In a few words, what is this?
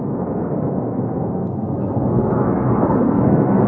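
jet aircraft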